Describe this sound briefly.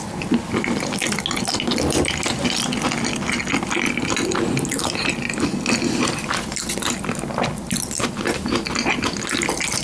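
Close-miked chewing of creamy shrimp carbonara in a thick cheese sauce, with many short, wet mouth clicks.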